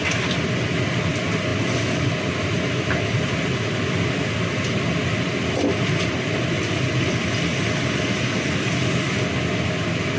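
A steady low rumbling noise, with one short clatter about five and a half seconds in.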